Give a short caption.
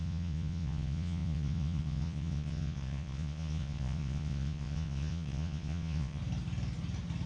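1983 Buick Regal's carbureted engine idling steadily.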